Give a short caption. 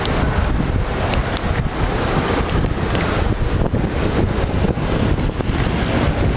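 Wind buffeting the microphone over the steady rumble of longboard wheels rolling on asphalt while skating along.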